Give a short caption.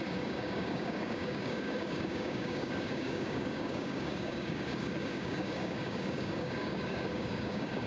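Freight train cars rolling past: a steady rumble and clatter of wheels on rail, with several steady whining tones over it.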